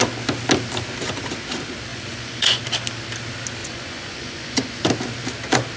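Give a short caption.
Scattered clicks and knocks of the hard plastic parts of a Coinco Mag bill validator being handled and fitted back together.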